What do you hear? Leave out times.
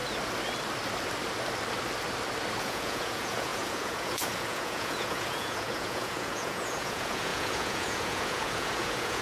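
Steady rushing of stream water with a few faint bird chirps.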